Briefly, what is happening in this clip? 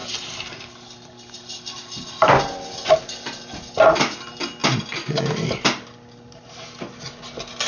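Steel frame wire being threaded through metal eyelets in a wooden beehive frame: scattered light metallic clicks and small wooden knocks as the wire and frame are handled.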